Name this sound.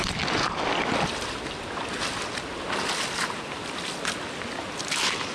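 river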